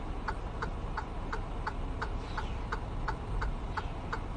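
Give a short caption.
Turn-signal or hazard-light flasher clicking steadily and evenly inside a stopped truck's cab, over the low hum of the idling engine.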